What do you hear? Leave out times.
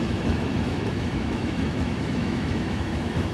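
Passenger train hauled by an E402B electric locomotive rolling steadily past along the platform, its coaches rumbling over the track.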